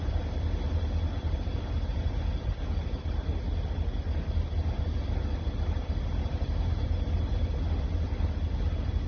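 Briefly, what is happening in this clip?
Heavy ship machinery on a moored bulk cement barge and its tug running steadily: a loud low drone with a faint steady whine above it.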